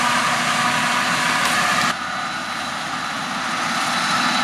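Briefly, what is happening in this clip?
Claas Jaguar 970 forage harvester chopping maize, with the engines of the Valtra tractor towing it and the John Deere tractor carting alongside.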